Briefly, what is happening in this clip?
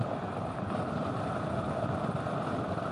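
Steady wind rushing over the microphone on a fast road-bike descent.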